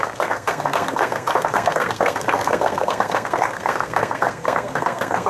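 Spectators applauding: many hands clapping in a dense, steady patter.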